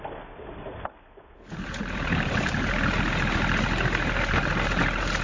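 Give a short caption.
Compact diesel tractor engine running steadily as its front-end loader carries and dumps a load of brush.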